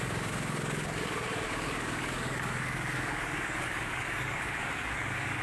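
Toyota Kijang Super's four-cylinder carburetted engine idling steadily, its spark plug leads just set to the 1-3-4-2 firing order to cure a stumbling misfire.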